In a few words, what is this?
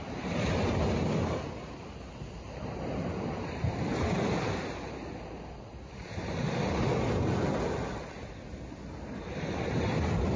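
waves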